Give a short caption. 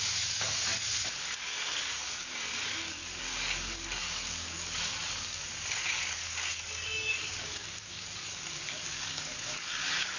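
A slice of beef tenderloin sizzling steadily in melted butter on a hot ridged grill pan.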